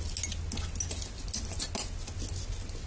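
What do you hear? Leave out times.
Small metal parts of a Citroën 2CV ignition points-and-condenser assembly being handled and fitted into their housing.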